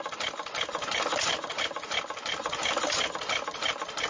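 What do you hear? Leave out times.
A 1914 International Harvester Famous 1 hp vertical stationary engine running.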